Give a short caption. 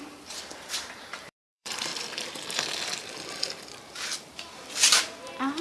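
Metal cookware clinking and knocking: an aluminium pot and its lid being handled, with a string of irregular sharp clanks.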